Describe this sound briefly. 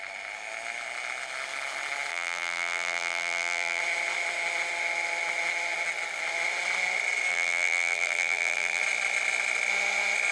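Corded electric drill with a 1/4-inch bit boring slowly into the aluminium anti-ventilation plate of a Honda outboard's lower unit: a steady, high screech of the bit cutting metal over the drill motor.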